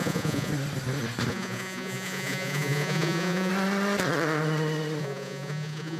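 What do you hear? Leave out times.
Rally cars at full throttle passing on a stage, a Citroën C3 and an Opel Corsa among them. Their engines rev up and drop back sharply at each gear change, again and again.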